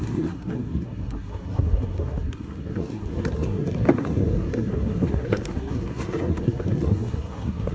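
Wind buffeting the microphone outdoors, a low, uneven rumble that rises and falls, with a few light clicks from handling.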